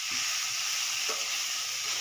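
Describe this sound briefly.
Grated bottle gourd sizzling as it fries in hot desi ghee in a metal kadhai, stirred with a ladle.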